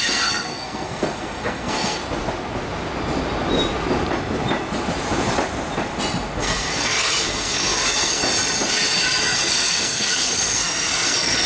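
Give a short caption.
Bilevel Kawasaki C3 passenger coaches of a departing train rolling past with a steady rumble. The wheels squeal high-pitched in several stretches.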